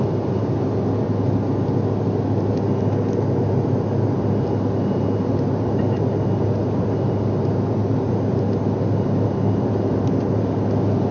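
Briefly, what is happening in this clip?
Steady cabin noise of a CRJ-700 airliner in its climb after takeoff.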